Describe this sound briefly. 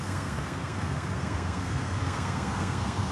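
Road traffic passing on the adjacent main road.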